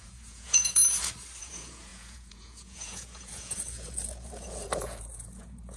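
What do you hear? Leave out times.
Light metallic clinks and rattles of a wrench and bolts as the last transmission pan bolts are taken out.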